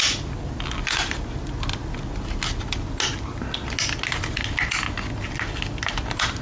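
Clear hard-plastic packaging box being handled and pried at, giving a scattered run of sharp plastic clicks and snaps, the loudest about a third of half a second in.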